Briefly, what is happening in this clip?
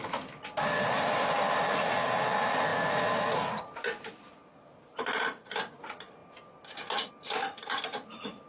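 Metal clicks and clanks of a red hydraulic bottle jack being set and pumped with a steel bar handle, braced against the lip of an alloy car rim to press a bent section back out.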